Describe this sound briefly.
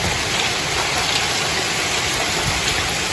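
Heavy, wind-driven rain in a severe thunderstorm, a dense steady rush with a few deep gusting surges.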